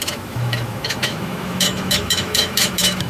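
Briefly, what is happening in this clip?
Sharp metallic clicks and clinks as a turbo oil drain tube and its fitting are worked into place under the turbocharger by hand.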